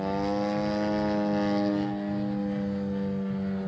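DLE 111 twin-cylinder two-stroke petrol engine of a large RC aerobatic plane, droning steadily in the air during a knife-edge pass. Its pitch swells slightly and then eases off.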